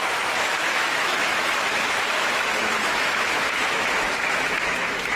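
Crowd applauding a won point. The applause holds steady, then starts dying away near the end.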